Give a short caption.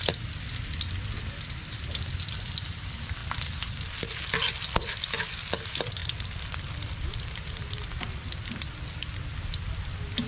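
Hot oil sizzling in a steel wok as onion, garlic and tomato fry and later sliced bitter gourd, stirred with a metal ladle that clicks and scrapes against the pan.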